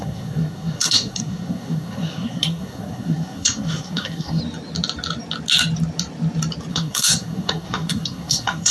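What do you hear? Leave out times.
Snow crab shells cracking and snapping as they are bitten and broken apart by hand, in irregular sharp crackles over a steady low hum.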